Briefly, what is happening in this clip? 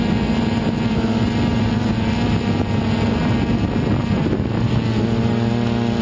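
DJI Phantom 2 quadcopter's four motors and propellers buzzing steadily, loud and close.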